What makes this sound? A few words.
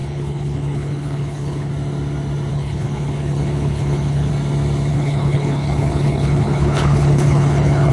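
wood chipper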